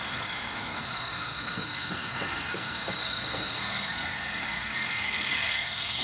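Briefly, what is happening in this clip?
Water feature fill valve hissing steadily as water runs through it into the basin. This is the sound of the valve open and filling, the way a toilet fill valve works.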